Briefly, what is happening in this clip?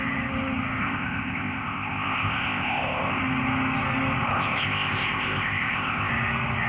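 Distant diesel engine of an excavator running steadily as it loads a tractor trolley, with a few sharp knocks scattered through.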